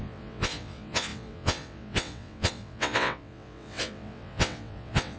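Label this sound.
hammer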